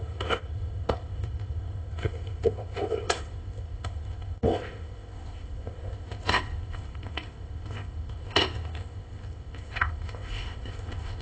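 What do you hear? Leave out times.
Spatula tapping and scraping against a glass jug and glass mixing bowl as whipped mascarpone cream is scooped out and folded into pumpkin puree: scattered soft clicks and scrapes over a low steady hum.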